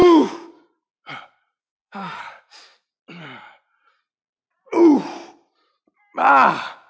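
A man's effortful sighs and groans from the strain of an ab exercise: three loud exhales falling in pitch, at the start, about four and a half seconds in and about six seconds in, with quieter breaths between them.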